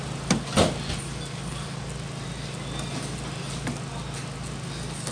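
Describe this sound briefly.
Wire-mesh crawdad traps being handled: a few light clicks and knocks of metal.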